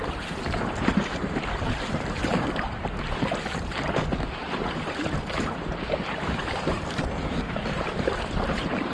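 Choppy sea water splashing and slapping irregularly against the hull of an inflatable dinghy as it is rowed, with wind buffeting the microphone.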